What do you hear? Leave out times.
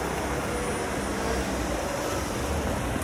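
Steady outdoor background noise of wind buffeting the microphone and distant road traffic; the siren is not sounding.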